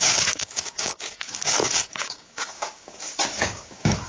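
Handling noise: irregular rustling and scraping with clicks, loudest in the first two seconds, then fainter scattered clicks.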